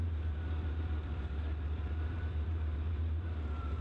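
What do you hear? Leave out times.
Boat engines pushing a floating ribbon-bridge raft across water, running as a steady, loud low drone, with a faint wavering high whine over it.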